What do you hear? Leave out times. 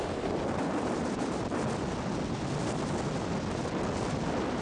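Steady wind rushing over the microphone of a moving motorboat, mixed with the boat's engine and water noise.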